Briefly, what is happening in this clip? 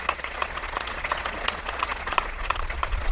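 Crowd applauding, many hands clapping at once.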